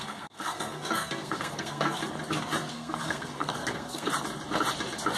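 A silicone spatula stirs and scrapes thick, bubbling chocolate brigadeiro around an aluminium saucepan, making a run of irregular scrapes and squelches. The brigadeiro is being cooked down to a spoonable consistency.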